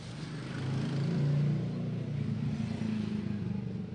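A vehicle engine running, its low hum swelling about one and a half seconds in.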